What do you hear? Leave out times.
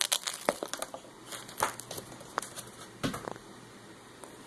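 Irregular light taps, clicks and scratches of small hard objects on a desk and notebook as a cat bats at a pencil.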